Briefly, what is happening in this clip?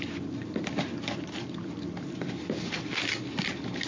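A dog tearing and crinkling wrapping paper off a cardboard gift box, in short irregular rips.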